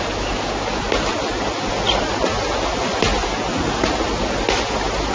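Footsteps on rocky ground: about six sharp taps, spaced roughly a second apart, over a steady faint background hiss.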